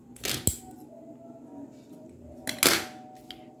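Two brief swishes of grosgrain ribbon and sewing thread being handled while a stitch is finished off at the back of a bow, the first ending in a small sharp click.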